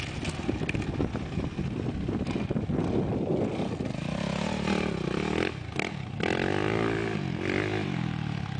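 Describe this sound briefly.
Dirt bike engines revving as the bikes ride by, the pitch rising and falling again and again.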